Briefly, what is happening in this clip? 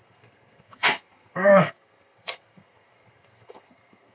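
Scattered sharp clicks and knocks of hard plastic blaster parts being handled and fitted.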